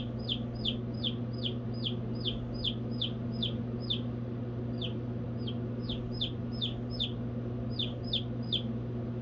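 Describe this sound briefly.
Baby chicken chick peeping.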